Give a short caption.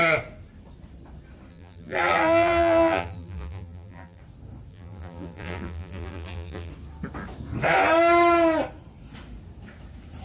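Batur (Merino-type) sheep bleating, a ewe with her newborn twin lambs.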